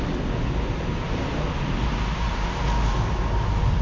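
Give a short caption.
Bicycle rolling over a concrete garage floor: a steady low rumble of tyres mixed with wind buffeting the microphone.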